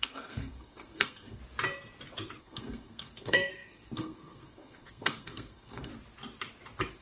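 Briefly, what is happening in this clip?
Hands working at the mounting of Golden Orb II CPU coolers on a motherboard: a faint, irregular run of small clicks and taps of metal and plastic.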